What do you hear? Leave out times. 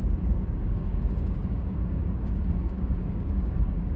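A car driving.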